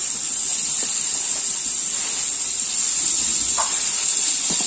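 Sliced onions frying in oil in a kadai, a steady sizzle, with a few light taps as chopped tomatoes are pushed off a steel plate into the pan.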